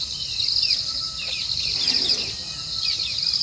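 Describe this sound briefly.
A chorus of crickets trilling, a steady, high pulsing trill, with many short, quick downward chirps scattered over it.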